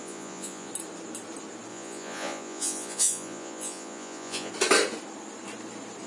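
Steel kitchen utensils clinking and knocking against each other and the stove top, mostly in scattered light clinks, with two louder knocks about three and five seconds in. A steady low hum runs underneath.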